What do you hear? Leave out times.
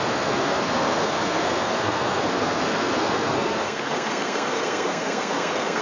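Mountain stream rushing over boulders: a steady rush of white water with no breaks.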